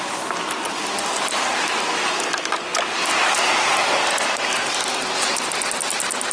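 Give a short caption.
Two runs of rapid, evenly spaced clicking over a steady hiss, with a few sharp knocks between them.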